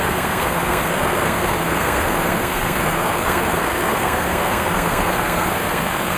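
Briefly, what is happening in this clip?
Heavy rain pouring down steadily in a thunderstorm, an even, unbroken hiss.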